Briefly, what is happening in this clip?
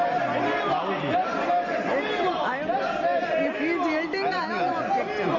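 Many people talking over one another in a large chamber, a dense babble of voices with no single speaker clear.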